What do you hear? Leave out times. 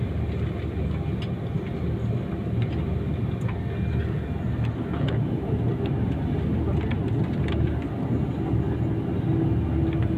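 Airliner cabin noise while taxiing: a steady low rumble of the jet engines at taxi power and the wheels rolling over the taxiway, with faint voices in the cabin.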